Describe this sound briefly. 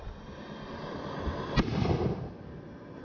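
Aerial fireworks going off in a steady series.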